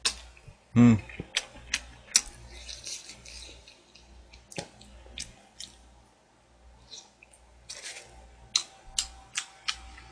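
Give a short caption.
Eating sounds: wooden chopsticks clicking against plastic food containers and chewing, with many short sharp clicks scattered throughout.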